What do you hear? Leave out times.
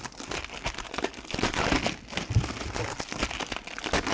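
Foil wrappers of Topps Chrome trading-card packs crinkling and crackling as they are torn open and crumpled by hand.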